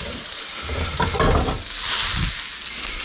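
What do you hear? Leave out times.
Wok of boiled broccoli lifted off the burner and tipped over the sink: a few knocks of the wok and wooden spatula.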